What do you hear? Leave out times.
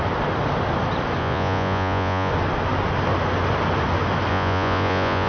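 Steam locomotive C58363, a JNR Class C58, approaching with its train.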